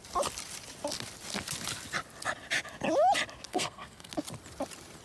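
Border terrier panting and whining while it tears at splintered tree roots and digs, with many sharp cracks and scrapes of wood and soil. A short rising whine comes about two and a half seconds in and a falling one near the end.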